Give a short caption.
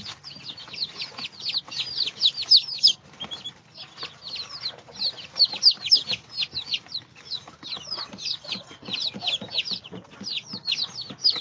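A brood of day-old İspenç, Brahma, bantam Cochin and Sultan chicks peeping nonstop, many short, high, falling cheeps overlapping one another.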